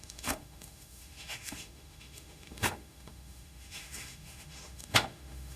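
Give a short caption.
Pages of a binder of clear plastic sheet protectors being turned by hand: soft plastic rustling and swishing, broken by a dozen or so sharp clicks and snaps of the sleeves.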